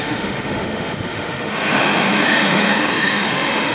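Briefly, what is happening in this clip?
Passenger train's wheels squealing on the rails as it rolls slowly into a station platform, heard from an open carriage window over the rolling rumble.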